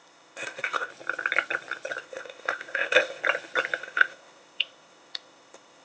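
Slurping a drink through a straw: an irregular, crackly run of sucking lasting about four seconds, starting just under half a second in, then two faint clicks.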